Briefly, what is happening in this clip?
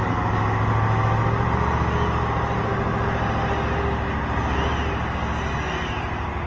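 Heavy diesel engine of an Iveco Magirus logging truck labouring under load as the truck works through deep mud.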